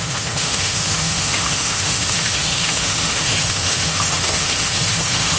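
Starch-coated chicken thigh pieces deep-frying in hot oil in a pan: a steady, dense sizzle with fine crackling.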